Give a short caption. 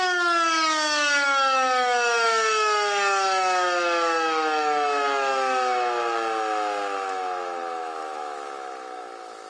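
Federal Signal Model 2 electromechanical fire/alert siren sounding an attack signal, a rising and falling wail.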